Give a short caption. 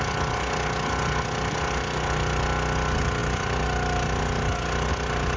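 Small gas engine of a Countyline 25-ton hydraulic log splitter running steadily at speed, its note shifting briefly several times as the splitter works logs.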